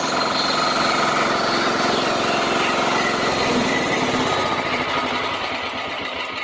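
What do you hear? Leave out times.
Engine of a remote-controlled self-propelled flail mower running under load while its flail rotor chops tough grass, a loud steady machine noise.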